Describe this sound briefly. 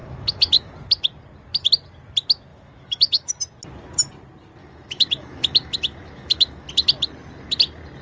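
European goldfinch chirping.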